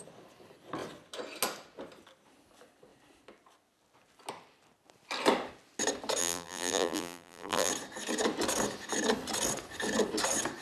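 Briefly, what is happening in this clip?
A hand plane taking repeated strokes along the edge of a birch plywood board clamped in a bench vise, shaving the edge straight. A few knocks come first.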